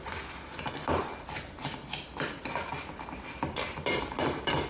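A metal utensil scraping and clinking against a stainless steel mixing bowl while stirring chopped apple into a thick pecan paste. The clicks and scrapes come at an irregular pace, and the bowl gives a brief ring about four seconds in.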